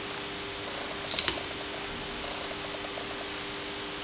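Steady low hum with faint light ticks, and a brief cluster of small clicks about one and a half seconds in.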